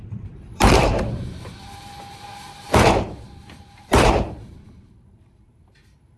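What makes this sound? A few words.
pistol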